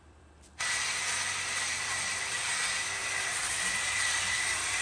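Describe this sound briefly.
Corded electric hedge trimmer running with a steady high motor whine as it cuts through a leafy shrub.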